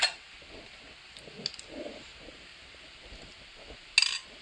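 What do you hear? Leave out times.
A metal spoon clinking against a stainless steel bowl of chopped cucumber and mayonnaise.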